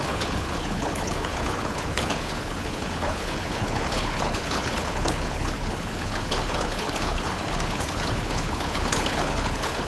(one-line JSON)
{"title": "stromboli, ginostra - rain and wind", "date": "2009-11-05 11:28:00", "description": "rainy day, aggressive sirocco winds tortouring nerves", "latitude": "38.79", "longitude": "15.19", "altitude": "94", "timezone": "Europe/Rome"}